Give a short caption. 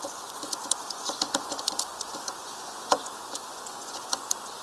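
Small tit pecking and scrabbling at a mesh bag of peanuts and on the wooden perches: irregular sharp taps and clicks, sometimes in quick runs.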